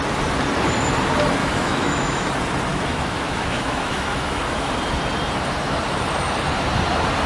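Street traffic: a line of cars and taxis moving slowly through a congested street, a steady wash of engine and tyre noise.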